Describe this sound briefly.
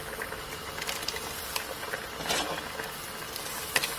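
Green masala boiling in a steel pot, bubbling steadily, with a few short sharp plops as raw mutton dumplings (chakkoli) are dropped into it by hand.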